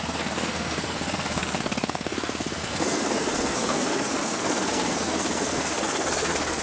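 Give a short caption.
UH-60 Black Hawk helicopter hovering low overhead, its rotor and twin General Electric T700 turboshaft engines making a loud, steady noise. The sound changes abruptly a few times.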